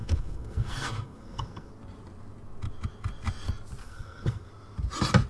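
Hand carving tool cutting into a small woodcut block: irregular clicks and knocks, with short scraping strokes about a second in and again near the end.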